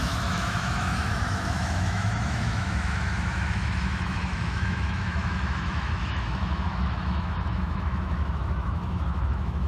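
Ford F-150's 2.7L twin-turbo EcoBoost V6 accelerating at full throttle down a drag strip, its engine note rising through the gears and fading as it pulls away into the distance, over a steady low rumble.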